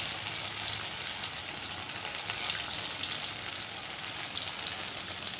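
Shredded parboiled potato deep-frying in hot oil in a steel kadai on high flame, just after being dropped in: a steady sizzle with many small crackles and an occasional sharper pop.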